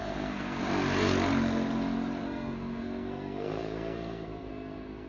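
Small motorbike passing close by, its engine note dropping as it goes past, then rising again about three and a half seconds in as it pulls away.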